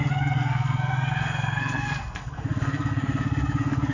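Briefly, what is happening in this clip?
Motorcycle engine of a tricycle running under way, a steady low drone whose pitch rises and falls slowly a few times as the throttle opens and eases.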